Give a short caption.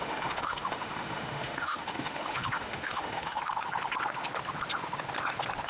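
Close-miked ASMR eating of Bengali sweets such as boondi and jalebi, played back at high speed: a rapid, unbroken run of wet chewing smacks and clicks.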